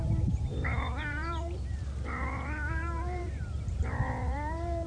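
Tomcat caterwauling: a series of long, wavering yowls, about one every second and a half, each lasting about a second.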